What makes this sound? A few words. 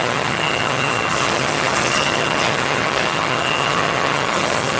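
AGV beeper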